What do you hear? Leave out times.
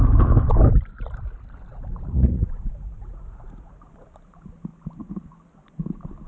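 Muffled rushing and gurgling of river water heard through an underwater camera housing.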